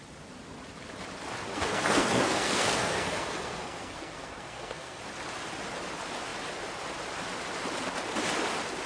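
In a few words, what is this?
ocean waves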